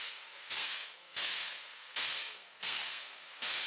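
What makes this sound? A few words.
steam locomotive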